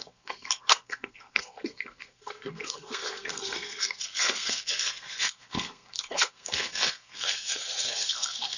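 Close-miked chewing of a mouthful of triple Whopper burger, with wet smacking and many small mouth clicks that grow denser in the second half.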